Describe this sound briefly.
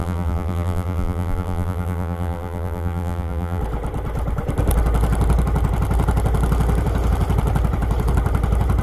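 Small engine of a motorised outrigger fishing boat running steadily while the boat is under way, with a fast, even firing rhythm.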